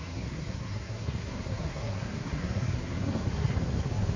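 A motor vehicle's engine running as a low, steady rumble that slowly grows louder.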